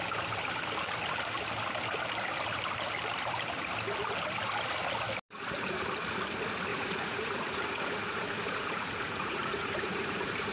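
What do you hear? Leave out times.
Shallow stream running steadily over rocks, a constant rush of water.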